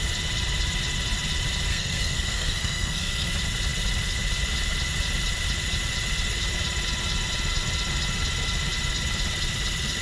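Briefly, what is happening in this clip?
MH-60 Jayhawk helicopter in flight, heard from inside its open cabin door: steady rotor and twin turboshaft engine noise with a constant high whine over a low rumble.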